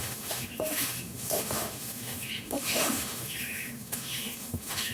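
A spoon stirring sautéed spinach and onions in a pot, scraping and knocking against the pan at irregular moments, over a light sizzle of frying.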